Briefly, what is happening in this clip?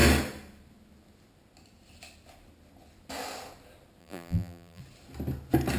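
Scattered knocks and clatter as a corded circular saw is handled and set in place.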